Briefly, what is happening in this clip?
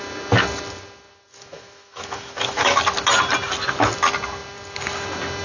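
Soldering on a circuit board: a steady electrical hum under scattered small clicks and crackles as the iron works a joint.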